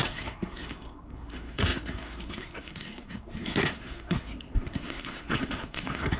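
A blunt knife stabbing at and cutting open a taped cardboard box: several sharp stabs a second or two apart, with tearing and crinkling of cardboard and packing tape between.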